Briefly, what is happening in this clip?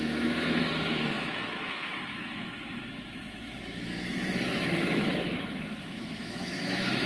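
060-EA electric locomotive running slowly, a steady hum with several held tones.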